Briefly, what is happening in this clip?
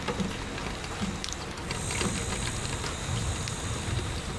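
Steady rain pattering on a window.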